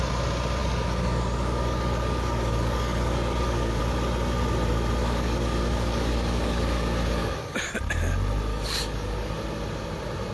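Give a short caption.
Diesel engine of a JCB backhoe loader running under load as its front bucket pushes soil.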